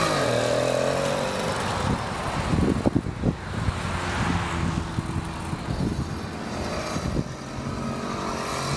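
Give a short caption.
Small gas engine of a motorized bicycle running while it is ridden, its pitch rising and falling with the throttle.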